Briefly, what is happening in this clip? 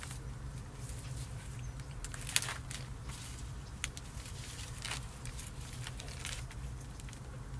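Soft, irregular scratching and rustling with small clicks as fingers twist rabbit fur into yucca cordage to make yarn, over a low steady hum.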